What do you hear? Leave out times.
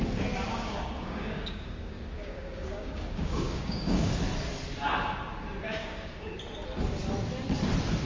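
Indistinct voices of several players calling out, echoing in a large sports hall, over running footsteps and repeated thuds on the hard floor and gym mats.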